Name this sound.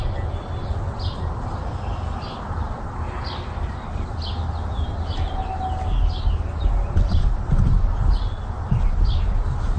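handling noise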